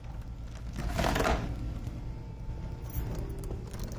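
A wooden interior door being opened by its brass knob: a short rustling rush about a second in, then a few light clicks near the end.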